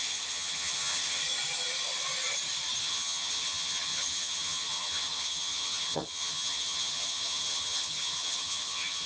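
A sawmill's log band saw cutting lengthwise through a log: a loud, steady, high-pitched whine and rasp of the blade in the wood. There is a short dip about six seconds in.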